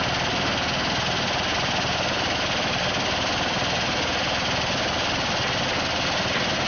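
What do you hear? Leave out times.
Engine-driven soil screening machinery running steadily, a dense, unchanging mechanical noise.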